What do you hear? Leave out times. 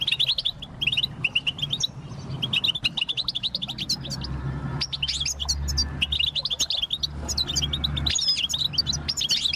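European goldfinch singing: long runs of fast, twittering chirps and trills, phrase after phrase with only brief pauses.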